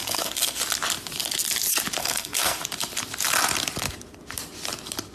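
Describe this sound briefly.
Foil wrapper of a Panini Mosaic basketball cello pack being torn open and crinkled.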